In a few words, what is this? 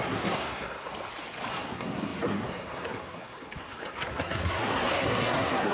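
water splashing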